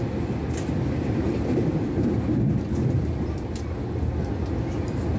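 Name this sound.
train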